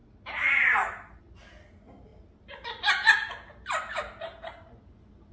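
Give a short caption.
African grey parrot calling.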